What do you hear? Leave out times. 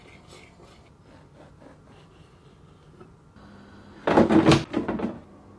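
A wire whisk scraping softly through flour in a ceramic bowl.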